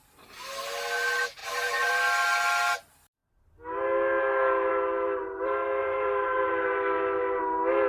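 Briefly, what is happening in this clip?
A series of different steam locomotive whistles, one after another.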